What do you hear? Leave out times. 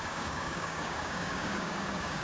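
City tram running along its line, heard from inside the car: a steady rumble of wheels on rails with a constant low motor hum.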